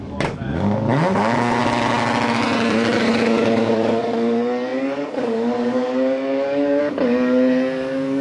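Ford Escort Mk2's 2.0-litre 16-valve naturally aspirated inline-four, breathing through individual throttle bodies, driven hard away from the start line. The revs climb quickly and then hold high and steady in a screaming intake note. Two upshifts follow, about five and seven seconds in, each a brief dip in pitch before it climbs again, and the sound fades near the end as the car pulls away.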